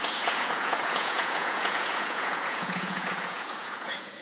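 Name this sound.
applause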